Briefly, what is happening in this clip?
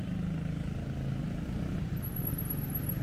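Street traffic at a city intersection.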